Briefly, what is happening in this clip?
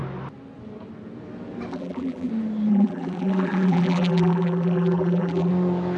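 Renault Mégane TCR race car's 1.8-litre turbocharged inline-four accelerating hard, its note climbing through each gear and dropping sharply at the quick sequential upshifts. This happens several times.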